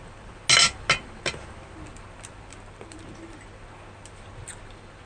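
Metal fork clinking and scraping against a ceramic plate: one louder scrape a little under a second in, then two sharp clinks within the next second, followed by a few faint ticks.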